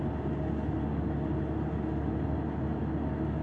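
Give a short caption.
Interior drive noise of a LiAZ 6213.65 articulated city bus cruising at highway speed: steady engine drone mixed with road and tyre rumble.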